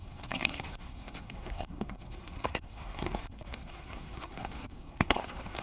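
Hands squeezing and crumbling soft gym chalk reforms (re-pressed blocks of chalk powder), giving irregular soft crunches and crumbles. There are a few sharper cracks near the end, the loudest about five and a half seconds in.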